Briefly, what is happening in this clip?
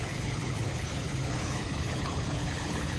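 Masala-battered fish deep-frying in large woks of hot oil: a steady sizzling hiss over a loud, low, steady rumble.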